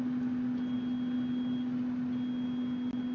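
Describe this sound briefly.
Instant Vortex Plus air fryer oven's fan running with a steady hum.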